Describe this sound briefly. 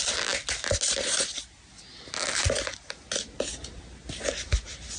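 A hard, dry block being snapped into chunks and crunched close to the microphone: a string of sharp, crisp cracks scattered throughout, some in quick clusters.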